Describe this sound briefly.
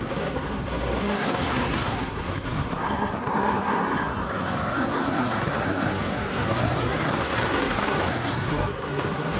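Road traffic: motor vehicles running past on a busy road, with tyre noise and a low engine hum.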